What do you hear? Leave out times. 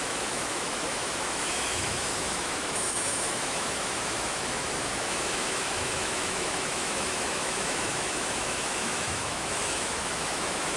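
Steady rushing of flowing water.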